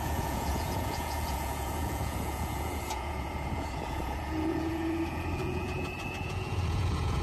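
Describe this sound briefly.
Heavy diesel engine idling with a steady low rumble.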